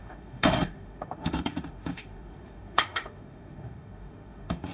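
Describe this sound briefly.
Metal cooking pot and utensils clinking and clanking on a stovetop.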